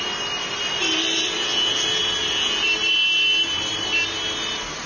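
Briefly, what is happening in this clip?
Steady rushing noise of vehicles moving through fast-flowing floodwater on a road.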